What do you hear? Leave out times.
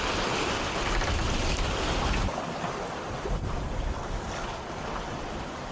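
Wind and sea waves around a sailboat under way.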